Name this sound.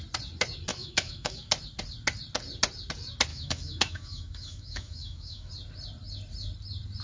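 hand slapping dough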